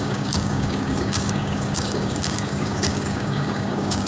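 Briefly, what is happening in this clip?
Quick, irregular clicking taps in short runs from typing on a smartphone's on-screen keyboard, over a faint steady low hum.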